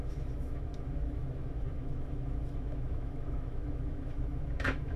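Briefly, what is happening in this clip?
Boar-bristle shaving brush being loaded on a puck of shaving soap: a few short wet swishes.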